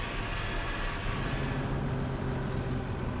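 Tractor engine running steadily under load while ploughing, with one sharp click just after the start.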